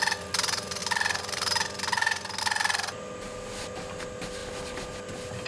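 Metalworking machinery in a factory makes about six short, rough bursts with a pitched squeal in them, then stops suddenly about two and a half seconds in, leaving a steady machine hum.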